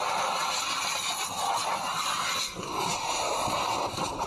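Compressed air hissing from a handheld blow nozzle, swelling and easing, as dust is blown off a diesel engine's valve cover.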